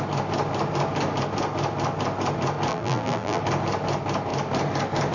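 Electric bakso (meatball-forming) machine running as it forms meatballs from the meat dough: a steady motor hum with a fast, even clatter of about five or six beats a second.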